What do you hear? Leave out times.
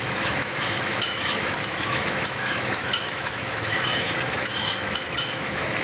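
Chicken karahi curry simmering and sizzling in a wok with a steady hiss, just after yogurt has been added on top.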